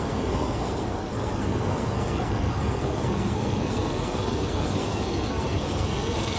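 Steady low rumble of outdoor background noise, even throughout, with no bird calls.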